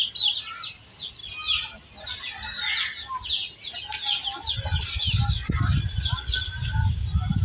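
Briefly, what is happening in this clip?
Young chickens peeping.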